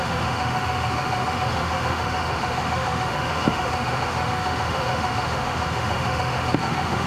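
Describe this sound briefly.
Fireworks going off at a distance: a few short dull booms.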